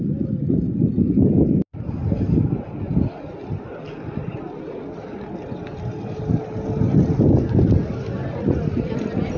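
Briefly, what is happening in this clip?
Outdoor street ambience with wind rumbling on a phone microphone and indistinct voices, in several short sections that break off abruptly.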